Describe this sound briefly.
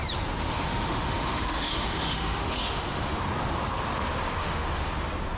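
Small birds chirping, short sharp downward-sweeping calls in runs of two or three, over the steady hum of city traffic.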